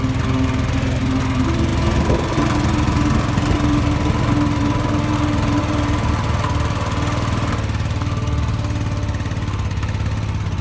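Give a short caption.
Vehicle engine running steadily under load, heard from aboard the vehicle, its pitch shifting a little as it travels.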